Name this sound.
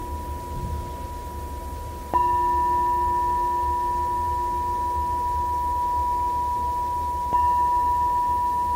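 singing bowl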